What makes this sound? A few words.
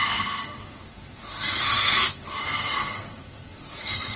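straight razor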